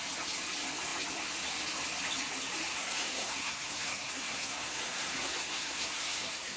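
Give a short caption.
A steady, even rushing noise that does not change or break.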